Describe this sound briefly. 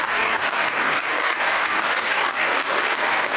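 Large audience applauding, a dense, even clapping that keeps up without a break.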